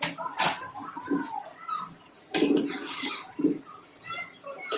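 Metal ladle knocking and scraping in an aluminium pot as cooked biryani rice is turned over. Two sharp clicks come in the first second, then soft irregular knocks.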